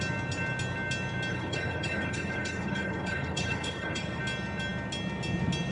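Railroad grade-crossing bell ringing, about three strikes a second, while the crossing gates rise. It stops near the end as the gates reach upright.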